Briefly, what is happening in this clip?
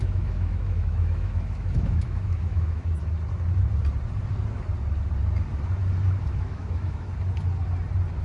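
A tour boat's motor running with a steady low rumble while the boat cruises.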